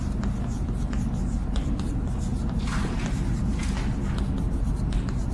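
Chalk writing on a chalkboard: a run of short scratching strokes and sharp taps of the chalk as Chinese characters are written out stroke by stroke.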